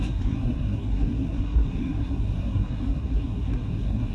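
Steady low rumble of a Boeing 737-800's CFM56-7B jet engines and rushing air, heard inside the cabin at a window seat in flight, with a faint click about a quarter second in.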